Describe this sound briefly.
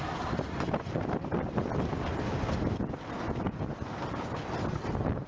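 La Trochita's 750 mm narrow-gauge wooden passenger coaches running along the track, a steady loud rumble and rattle of wheels and couplings, with wind buffeting the microphone.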